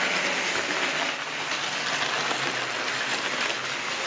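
Tri-ang model trains running on steel track: a steady rattle and rumble of wheels on the rails.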